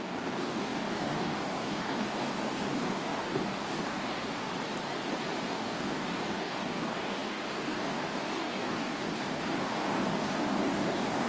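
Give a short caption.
Ocean surf breaking and washing up a sandy beach.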